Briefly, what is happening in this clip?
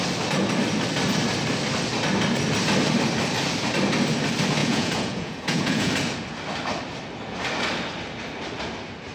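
Passenger coaches clattering over the crossover points at speed.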